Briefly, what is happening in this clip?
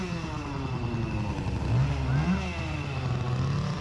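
Chainsaws revving, the engine pitch climbing and falling back several times over a steady background din.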